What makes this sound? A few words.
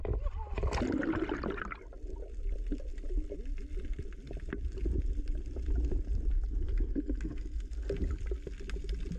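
water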